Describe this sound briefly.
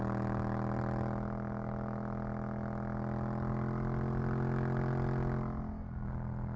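Yamaha MT-07's 689 cc parallel-twin engine through an Arrow full exhaust system, ridden on the road. Several times it opens up and gets louder.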